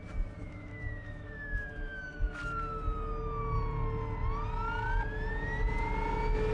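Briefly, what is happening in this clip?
Police siren wailing, slowly rising and falling in pitch and growing louder as it approaches.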